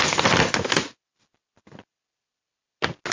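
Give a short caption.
A paper packing slip rustling and crinkling in the hands in several short bursts.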